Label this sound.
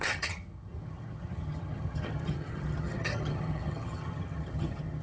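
click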